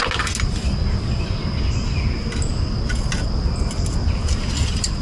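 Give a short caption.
The GMC Canyon's plastic engine top cover being set back in place over the 2.5 L engine.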